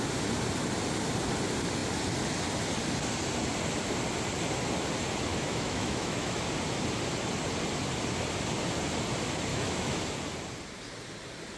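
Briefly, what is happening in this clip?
A waterfall in spate pouring over stepped rock ledges.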